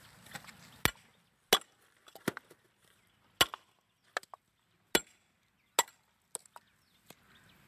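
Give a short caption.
Coconuts being split open with a heavy knife.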